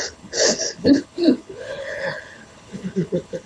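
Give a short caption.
A boy sobbing with wheezing, gasping breaths.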